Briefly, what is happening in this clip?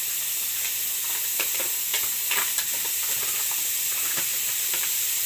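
A plastic packet of diced bacon being cut open and handled, with short clicks and knocks.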